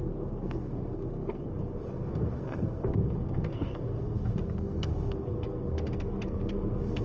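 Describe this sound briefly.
VW Crafter camper van's engine running steadily at low speed, heard from inside the cab, with scattered light clicks and ticks.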